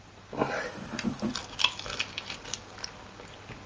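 Chewing a chicken wing coated in naga chilli sauce, close to the microphone: a short murmur about half a second in, then a run of quick sharp mouth clicks and smacks.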